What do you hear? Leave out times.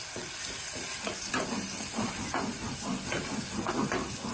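Vegetables sizzling in hot oil in a non-stick kadai, with a spatula stirring and scraping the pan in frequent clicks and scrapes.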